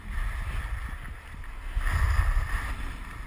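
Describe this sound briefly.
Skis sliding and scraping over groomed snow, with wind rumbling on the microphone. The scraping swells into louder swishes a few times.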